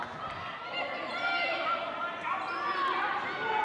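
Several voices shouting and calling out at once, overlapping and rising and falling in pitch, as at a football match during open play.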